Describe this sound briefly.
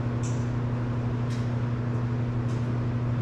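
Steady low hum of the workshop's background, with a few faint light ticks scattered through it.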